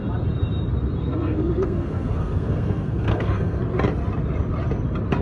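Steady low rumble of a busy street-food stall, with a brief murmur of voices about one and a half seconds in. In the second half a steel spatula taps and scrapes against the pan several times.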